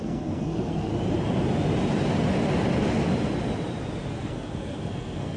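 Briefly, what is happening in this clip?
Jet aircraft engine revving up: a rising high whine climbs over a loud roar, peaks, and settles into a steady high whine over the running roar.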